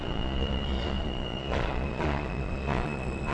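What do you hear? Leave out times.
Subway train moving along the platform with a continuous heavy rumble and a thin, high, steady wheel squeal.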